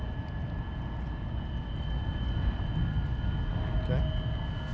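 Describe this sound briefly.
Steady low rumble of distant machinery with a constant thin high-pitched whine over it, and a couple of faint small clicks.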